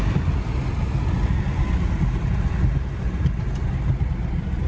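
In-cabin noise of an Infiniti Q50 cruising at about 50 mph: a steady low rumble of road and engine noise.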